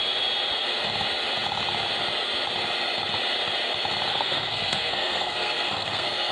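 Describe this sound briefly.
Electric hand mixer running steadily on its lowest speed, its twin beaters creaming softened butter in a glass bowl.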